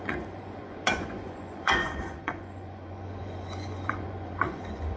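Crockery clinking and knocking: about six short, sharp clinks, the loudest about two seconds in.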